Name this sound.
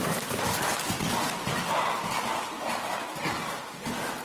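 horse hooves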